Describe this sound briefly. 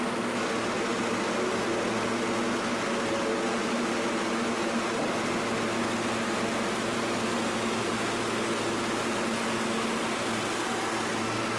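R160 subway train pulling out of the station and accelerating past, with a loud steady rumble of wheels on rail and the hum of its motors.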